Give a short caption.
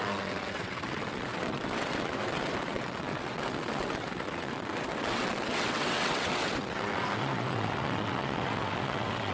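Ford Mustang V8 at full throttle from a roll, heard from inside the cabin.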